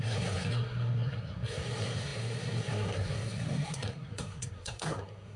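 Electric sewing machine running steadily as it stitches a sleeve seam, stopping about three and a half seconds in. A few sharp clicks and a louder knock follow.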